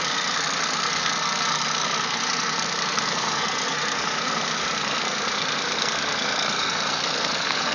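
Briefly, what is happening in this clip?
A Ford farm tractor's engine running.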